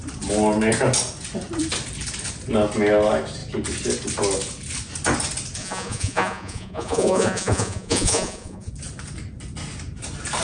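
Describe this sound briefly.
Two people talking and laughing, with scattered light clicks and clinks of metal cabinet knobs and screws being handled on a stone countertop.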